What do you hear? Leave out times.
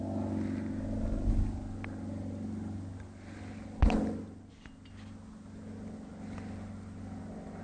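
Cessna light aircraft's single piston engine and propeller, a steady drone that grows louder as the plane comes in to land and rolls out on the grass.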